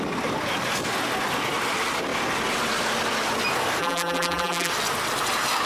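Articulated lorry with a curtain-sided trailer passing slowly close by, its diesel engine and rolling wheels making a loud, steady noise.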